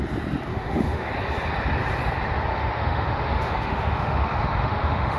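Jet engines of a Ryanair Boeing 737 on its takeoff roll: a steady roar with a thin whine through it, growing fuller and louder about a second in.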